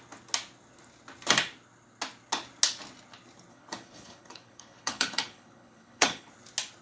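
Irregular sharp clicks and taps of a screwdriver working the terminal screws on a fire alarm power supply board, about a dozen in all, loudest about one and a half seconds in and again near the end.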